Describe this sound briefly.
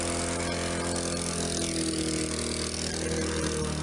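Briggs & Stratton Quantum single-cylinder side-valve lawnmower engine running steadily at full throttle.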